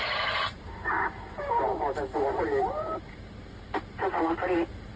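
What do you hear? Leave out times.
Police radio traffic.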